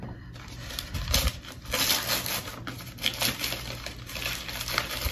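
Paper wrapping crinkling and rustling in irregular bursts as it is handled and pulled open by hand, with a knock about a second in.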